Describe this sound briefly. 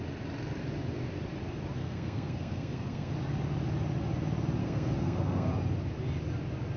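Road traffic.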